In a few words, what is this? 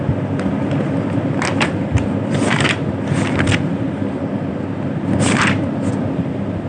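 rustling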